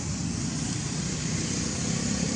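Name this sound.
background noise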